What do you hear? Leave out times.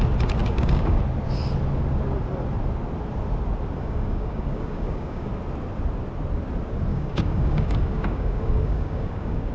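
Wind rumble and rolling road noise from a camera riding along, with a fast rattle while crossing cobblestones.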